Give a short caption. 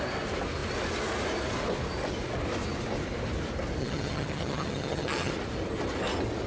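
Covered hopper and tank cars of a freight train rolling past: steady wheel-and-rail noise.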